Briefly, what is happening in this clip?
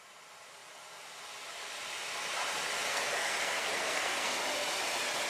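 Freight train of tank wagons approaching and passing close at speed.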